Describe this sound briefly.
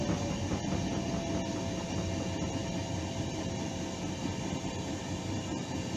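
Train running along the track, heard from inside the front of the train.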